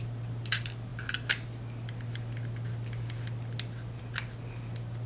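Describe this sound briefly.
Small screwdriver tightening the screws that join the two plastic halves of an injector faceplate: scattered light clicks and scrapes of the tool on the screws and plastic, over a steady low hum.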